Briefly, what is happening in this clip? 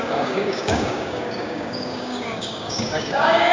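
Indoor handball game: a handball bouncing on the wooden court floor, sneakers squeaking, and players and spectators shouting, all echoing in a large sports hall.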